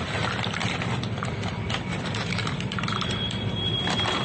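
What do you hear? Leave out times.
Crinkling of a plastic snack packet as puffed corn snack rings are tipped out of it onto a plate, with scattered light clicks of the pieces landing and being moved about.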